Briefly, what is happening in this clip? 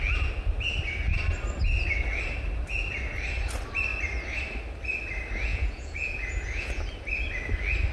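A bird calling.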